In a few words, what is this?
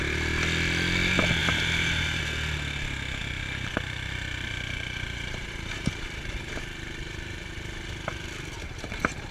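dirt bike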